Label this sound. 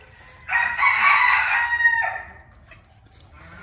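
animal call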